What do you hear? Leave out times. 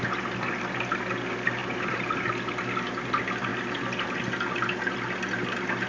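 Aquarium water trickling and bubbling steadily.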